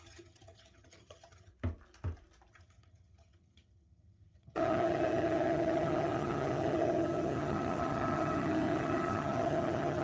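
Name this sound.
floor scrubber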